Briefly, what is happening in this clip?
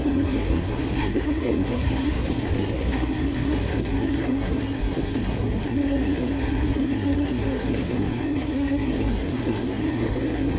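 Norfolk Southern freight train of hopper cars, which the uploader believes are empty, rolling steadily past: the loud continuous noise of steel wheels on rail, with a steady low hum.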